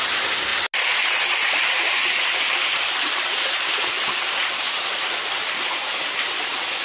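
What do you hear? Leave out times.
Stream water running steadily, an even rushing that does not let up.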